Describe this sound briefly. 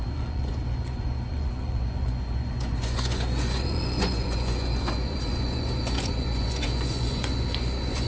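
Epson Stylus Pro 4900 wide-format inkjet printer running a nozzle check: a steady low hum with a faint high whine.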